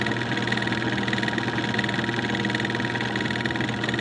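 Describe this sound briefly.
Small metal lathe running steadily, turning a small metal part against a cutting tool.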